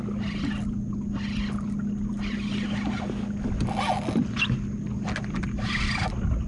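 Electric trolling motor humming steadily at one low pitch, with short soft bursts of rushing noise coming and going over it.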